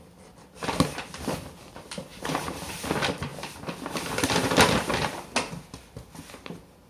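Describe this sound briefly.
Paper shopping bag rustling and crinkling in irregular bursts as a cat moves and paws about inside it, with sharp knocks against the paper and one heavier thump late on.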